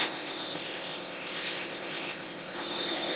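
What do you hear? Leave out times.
Pressure washer running steadily: a constant motor hum under the hiss of its water jet spraying slime off concrete steps.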